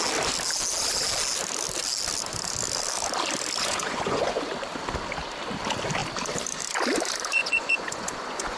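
Trout stream water running and rippling steadily, with scattered light knocks, and three short high peeps close together near the end.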